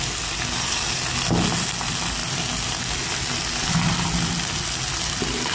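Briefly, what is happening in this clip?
Sliced onions sizzling in olive oil and butter in a non-stick frying pan as raw sausages are laid in, a steady high hiss.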